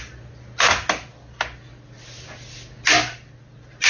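Plastic retaining clips on an MSI GE75 laptop's bottom cover snapping loose as the cover is pried open with plastic opening tools. About six sharp clicks at uneven intervals, the loudest at the very start, just under a second in, about three seconds in and near the end.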